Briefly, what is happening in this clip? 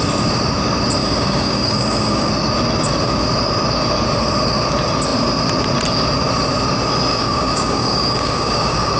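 Freight train of loaded rock cars running through at speed: a steady rumble of wheels on rail with a steady high wheel squeal on top and occasional sharp clicks.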